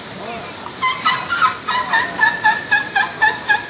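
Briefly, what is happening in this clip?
Asian elephants squeaking.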